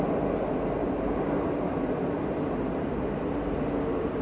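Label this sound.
metro train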